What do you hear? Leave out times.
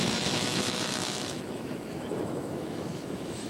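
Engines of radio-controlled model airplanes running in flight.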